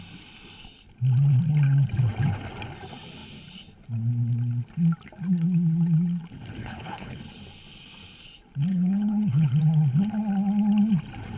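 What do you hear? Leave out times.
Underwater scuba breathing through a regulator.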